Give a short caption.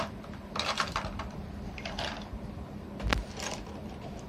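A rubber eraser rubbing on graphite-shaded drawing paper in short, irregular scrubs, lifting out light tones in the shading. A couple of dull knocks come between the scrubs.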